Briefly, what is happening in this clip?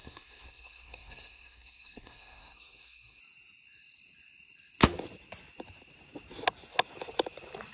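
Evening insect chorus, crickets among them, trilling steadily at several pitches.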